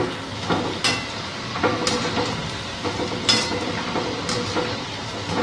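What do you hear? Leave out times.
Potato nuggets deep-frying in hot oil in a steel kadai, a steady sizzle.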